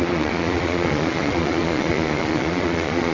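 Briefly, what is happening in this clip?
Steady drone of stone-factory machinery running, an even rumbling noise with a faint high tone held above it.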